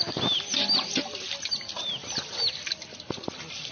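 Birds chirping: a run of short, high, falling chirps, thickest in the first three seconds, with a couple of soft ticks later on.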